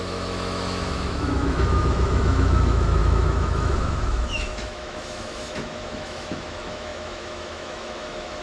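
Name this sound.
forklift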